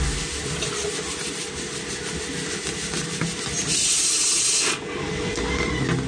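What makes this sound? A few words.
spoon, gas burner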